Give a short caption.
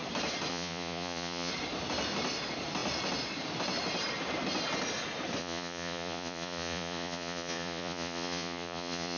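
Freight train passing at speed, its wagon wheels clattering rhythmically over the rail joints.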